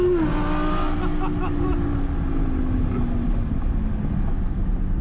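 C8 Corvette's V8 heard from inside the cabin, running high at the end of a pull. Its note drops about half a second in and then winds slowly down as the car coasts, leaving steady road and wind noise.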